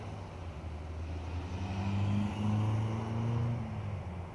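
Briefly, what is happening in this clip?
Road traffic.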